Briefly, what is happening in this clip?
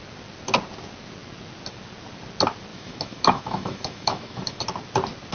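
Computer mouse clicking.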